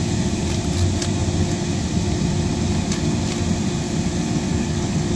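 Steady background hiss and low hum, with a few faint clicks of a Rubik's cube's layers being turned by hand.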